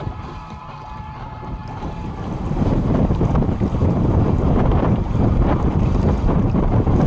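Wind buffeting the microphone on an open boat, getting much louder about two and a half seconds in and staying loud.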